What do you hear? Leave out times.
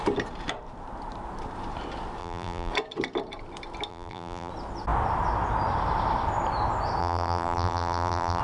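Outdoor ambience in overgrown woodland.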